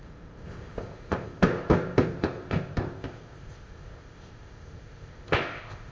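A quick run of about eight sharp knocks, a few a second, with one more knock a couple of seconds later.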